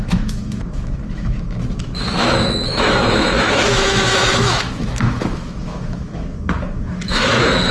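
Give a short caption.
Cordless drill run in repeated trigger bursts, drilling out a hole in a C7 Corvette's rear decklid for a spoiler mount.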